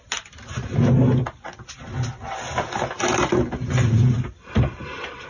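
Small plastic craft tools and packaging handled on a tabletop: a few scattered light clicks and rustles.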